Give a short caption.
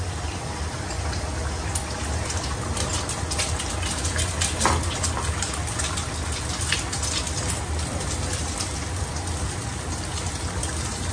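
Beaten egg sizzling and crackling as it fries in hot oil in a frying pan, over a steady low hum.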